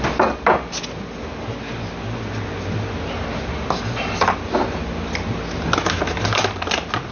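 Sharp taps and clatter of a metal scraper and small containers being handled on a worktable: two knocks about half a second in, another near the middle, and a busier run of clicks near the end, over a faint steady hum.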